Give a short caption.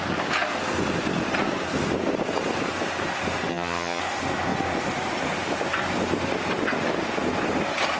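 Komatsu PC210 hydraulic excavators' diesel engines running under load as they dig sand, with scattered clanks and knocks of bucket and tracks.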